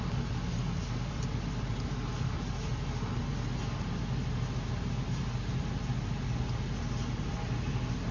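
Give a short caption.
Steady low mechanical hum and rumble, even in level throughout, with a few faint light clicks.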